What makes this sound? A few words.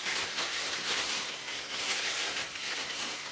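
plastic wrap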